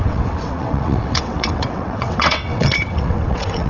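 A few sharp metallic clinks and rattles of hand tools and brake parts being handled, with a louder cluster of clinks with brief ringing about two and a half to three seconds in.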